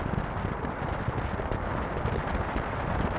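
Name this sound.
wind noise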